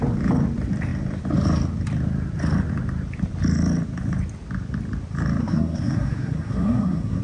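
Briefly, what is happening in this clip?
Domestic cat purring, a faint low rumble that swells and fades with each breath.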